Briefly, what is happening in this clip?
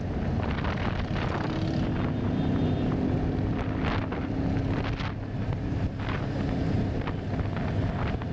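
Vehicle noise on the move, with wind buffeting the microphone: a steady motor hum with whines that rise and fall in pitch, and scattered short knocks and clicks.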